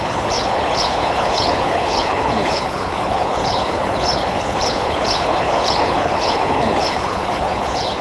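Outdoor ambience: steady background noise with a short high chirp repeating about twice a second, with brief pauses in the chirping about two and a half seconds in and again about six and a half seconds in.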